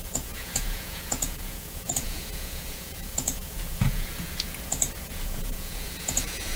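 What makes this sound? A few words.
computer mouse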